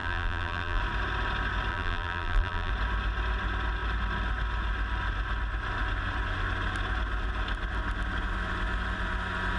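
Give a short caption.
CH7 Kompress ultralight helicopter in low-level flight, its engine and rotor running steadily, heard close up from a camera on the skid.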